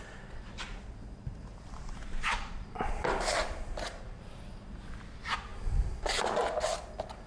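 Wide drywall taping knife scraping and loading joint compound against the edge of a metal mud pan: a handful of short scrapes, the strongest about two to three seconds in and again about six seconds in.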